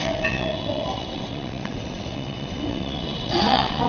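JR West 321 series electric multiple unit rolling slowly to a stop at the platform, a low rumble with faint steady high whining tones. Near the end comes a short, loud hiss of air as it halts.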